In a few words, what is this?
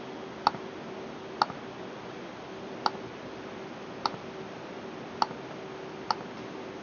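mouse click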